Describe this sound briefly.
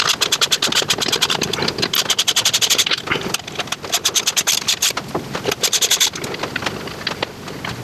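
Socket ratchet clicking rapidly in long runs as it backs out the starter housing bolts on a Victa Powertorque mower engine.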